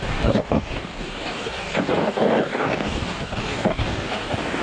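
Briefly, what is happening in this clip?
A sled sliding down a packed-snow street, its base scraping and bumping over the snow. Wind rushes over the microphone riding on the sled.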